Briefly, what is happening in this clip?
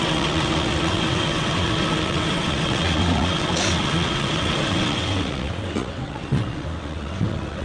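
A pickup truck pulling in and running with a steady hum.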